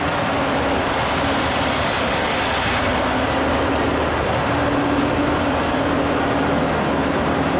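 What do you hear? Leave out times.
Western Star tri-axle dump truck's diesel engine running as the truck moves slowly across a gravel and asphalt site, heard through the open cab window. The engine note holds steady and shifts pitch in small steps a few times.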